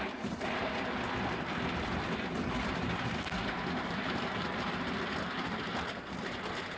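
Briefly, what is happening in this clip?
H0 scale model trains running on the layout: a steady whir of the small locomotive motors and wheels rolling on the rails.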